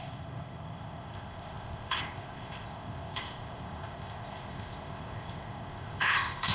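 Wooden spatula working salmon fillets in a frying pan, with a few light clicks and then two sharp knocks near the end, over a faint steady hum.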